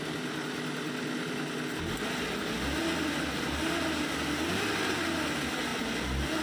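Suzuki Carry Futura's four-cylinder petrol engine idling, then revved by hand at the throttle from about one and a half seconds in, rising and falling several times. The engine is freshly tuned up and runs nicely.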